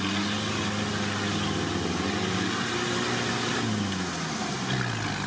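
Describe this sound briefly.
Off-road 4x4's engine running steadily as it drives through water and mud on the track, with splashing and tyre noise.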